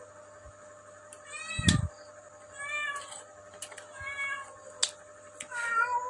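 A cat meowing over and over, about five short, high meows, one every second or so, with a few faint clicks from wires being handled.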